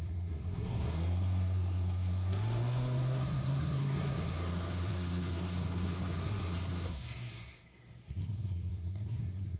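Turbocharged LS V8 in a Ford Crown Victoria, heard from inside the cabin. It idles, then revs up about a second in while standing still on the transbrake. It holds at the two-step rev limiter near 3,600 RPM for about four or five seconds, then the throttle is released and it drops back to idle.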